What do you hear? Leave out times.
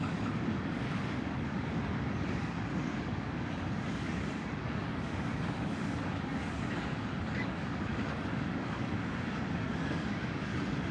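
Freight cars rolling by slowly with a steady rumble and wheels clacking over rail joints.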